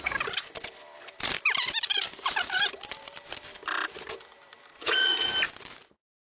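Shapeoko Pro CNC router being jogged from a keyboard: a sharp click, then short whines that rise and fall in pitch as the stepper motors move the gantry, and a brief steady beep about four and a half seconds in. The sound cuts out near the end.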